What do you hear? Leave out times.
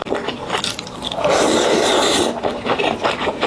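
Close-miked eating sounds: wet chewing and mouth clicks as sesame-sauce malatang noodles and fatty beef slices are eaten.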